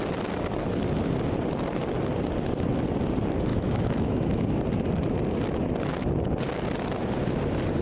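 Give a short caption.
Steady, loud rush of air buffeting the microphone of a camera riding on a flying RC model glider, swelling slightly now and then, with no engine or motor tone heard.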